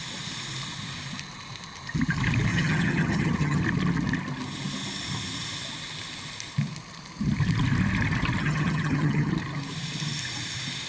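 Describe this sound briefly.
Scuba diver breathing through a regulator underwater: a short hiss on each inhale.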